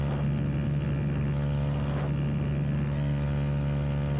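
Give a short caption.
Honda Grom's cammed 125 cc single-cylinder engine running through a 2 Brothers Racing exhaust at a steady, unchanging pitch.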